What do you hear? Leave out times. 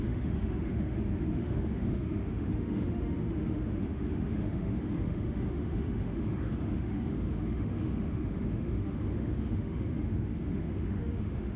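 Cabin noise inside a Boeing 737 rolling on the runway after landing: a steady low rumble of engines and wheels.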